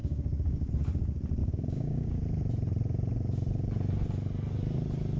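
Motorcycle engine running under way, its note rising as it picks up revs about one and a half seconds in, with a few sharp ticks over it.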